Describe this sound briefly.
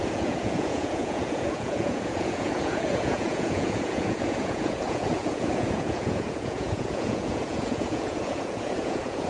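Sea surf washing against shoreline rocks: a steady rushing wash of water with no let-up.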